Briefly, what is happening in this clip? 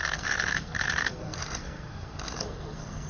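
Press photographers' camera shutters firing in about ten short bursts of rapid clicks, in continuous shooting mode, over a low background rumble.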